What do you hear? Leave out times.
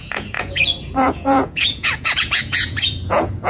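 Male Javan myna singing: fast chattering runs of clicks and harsh squawks mixed with whistled notes that slide up and down.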